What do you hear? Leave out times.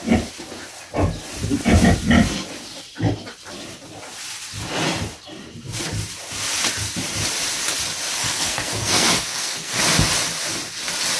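A heavily pregnant sow grunting in short, irregular grunts while she roots and tosses straw bedding with her snout, the straw rustling: restless nest-building shortly before farrowing.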